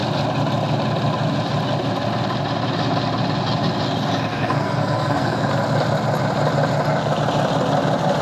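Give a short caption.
Chaff cutter driven by a 3 hp electric motor, running steadily while green fodder is fed in by hand and chopped by its blades.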